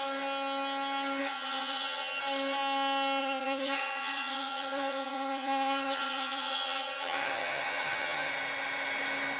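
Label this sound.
CNC router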